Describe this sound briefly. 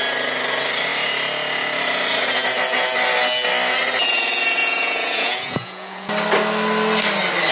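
Table saw blade ripping lengths of timber lengthwise, a dense cutting noise that breaks off briefly a few times.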